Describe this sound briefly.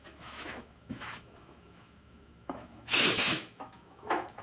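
Compressed-air blow gun with a copper tube extension, blasting into a drilled-out bolt hole in a cast-iron engine block to clear out the drill chips.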